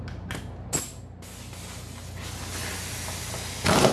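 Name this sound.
impact wrench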